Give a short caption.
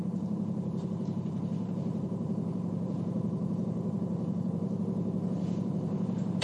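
Steady, low mechanical drone of running machinery with a fast flutter, like an engine running.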